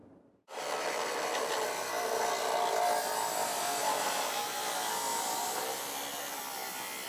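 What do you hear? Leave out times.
Ryobi angle grinder's cutting disc slicing through a Colorbond steel fence rail.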